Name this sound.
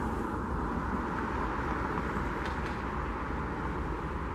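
vehicle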